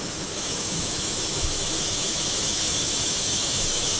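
Steady hiss from a gas stovetop where a pressure cooker sits on a lit burner, with a soft knock about one and a half seconds in.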